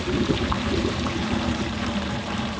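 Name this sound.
draining water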